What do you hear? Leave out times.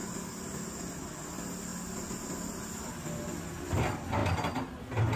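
Doosan DX225LCA crawler excavator's diesel engine running steadily.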